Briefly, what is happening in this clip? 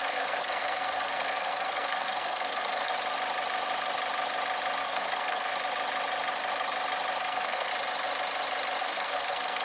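Ford Figo's 1.4 TDCi diesel engine idling steadily, heard up close at its open oil filler neck, on an engine the owner suspects of blow-by from worn piston rings or a worn injector seal.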